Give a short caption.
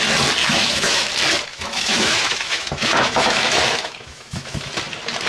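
Paper wrapping being ripped and crumpled off a cardboard box by hand.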